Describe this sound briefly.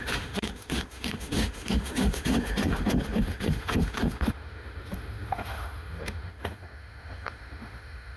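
A knife scraping the scales off a whole fish in quick, repeated strokes.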